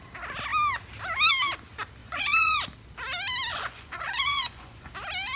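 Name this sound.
kitten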